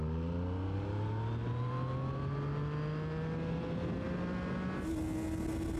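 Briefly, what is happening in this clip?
Sport motorcycle engine accelerating hard.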